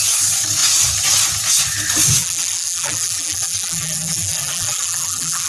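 Khava and sugar sizzling in a hot nonstick kadhai while being stirred and scraped with a spatula, as the sugar is mixed into the melted khava. The sizzle stops abruptly near the end.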